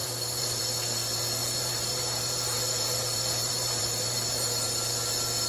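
La Marzocco Linea Classic 2EE espresso machine running water through both group heads: a steady low electrical hum from the pump with high steady tones above it, over the hiss of water splashing from the dispersion screens.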